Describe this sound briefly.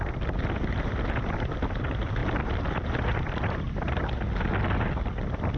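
Wind buffeting the microphone, with water rushing past the hulls of a Tornado catamaran under sail.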